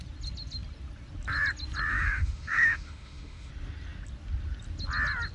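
Crow cawing in two runs of three caws, the first about one and a half seconds in and the second near the end, over a steady low rumble.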